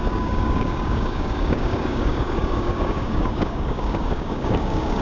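Go-kart engine running at speed, heard from the driver's seat, over a heavy low rumble. A thin engine tone sags slightly in pitch over the few seconds.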